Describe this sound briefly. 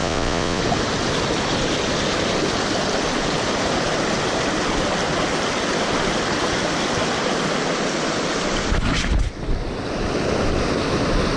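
Steady rushing water, with a few brief low bumps.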